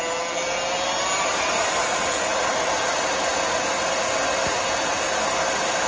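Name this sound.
centrifugal compressor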